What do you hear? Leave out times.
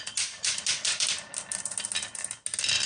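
Many small marbles rolling along a carved wooden marble-run track and clattering against each other and the wood, in several runs of rapid clicking; one run starts with a rising rolling sound and ends in a loud, dense clatter.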